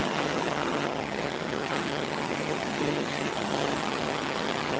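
Steady rushing of whitewater as a drift raft runs a river rapid, with wind rumbling on the microphone.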